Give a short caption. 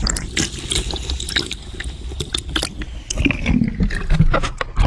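Sea water splashing and gurgling around an action camera as it goes under and back above the surface, with many scattered clicks and knocks.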